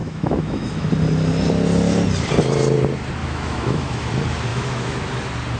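Engine of a road vehicle on the adjacent road, running as it drives past and accelerating, its note shifting in pitch about two to three seconds in.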